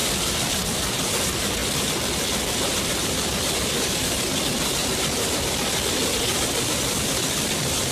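Steam locomotive and its train running through a brick-lined tunnel: a loud, steady, dense noise of the engine working and the wheels on the rails.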